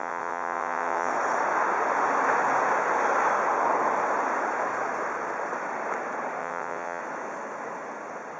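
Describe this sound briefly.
A vehicle passing by.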